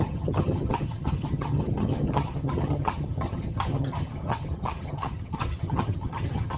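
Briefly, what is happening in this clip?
Horse's hooves clip-clopping steadily on a paved road as it pulls a buggy, over a low rumble.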